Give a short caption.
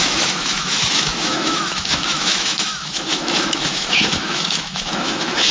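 Footsteps and rustling through dry silver grass, with a pointer dog panting and sniffing as it works a scent.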